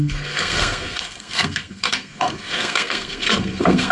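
Scattered crunches, scrapes and clicks of footsteps and movement over rubble and debris, a handful of short irregular sounds in a small echoing room.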